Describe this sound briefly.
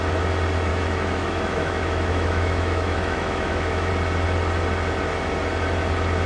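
Makeblock Laserbox laser cutter running a job: a steady mechanical hum as its head travels, with no sound of cutting. The laser is not firing.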